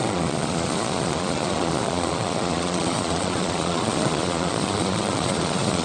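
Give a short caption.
Small motors of outrigger fishing boats running steadily as the boats head out through rough surf, over a constant wash of waves.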